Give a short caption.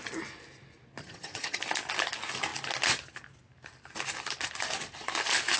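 Paper wrapping being torn and crumpled by hand, in irregular crackling bursts with short pauses between them.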